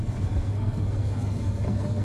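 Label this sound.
motor hum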